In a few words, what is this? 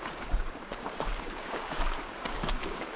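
stream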